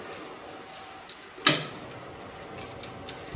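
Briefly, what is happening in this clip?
Metal clicks and clunks from the speed-change lever on a Boxford AUD lathe's headstock being worked by hand with the spindle stopped, as the gears are shifted.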